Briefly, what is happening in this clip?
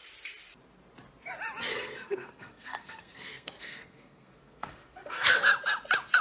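A toilet flushing with a rush of water after a cat presses the wall flush button. Before it there is a steady low rumbling noise; after it come short bursts of voices and laughter.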